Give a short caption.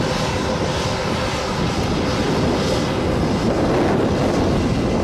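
Aircraft engines: a loud, steady rush with a thin high whine running through the later part.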